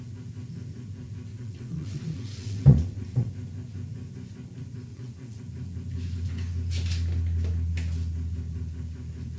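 A sharp knock about two and a half seconds in and a smaller one just after, over a steady low hum; a low rumble swells up in the second half and fades again.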